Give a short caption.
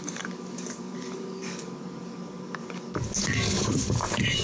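Kitchen preparation sounds: rustling and crinkling with clicks and knocks of a steel pot, lid and bowl.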